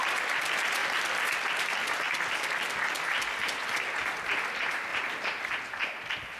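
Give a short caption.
Audience applause.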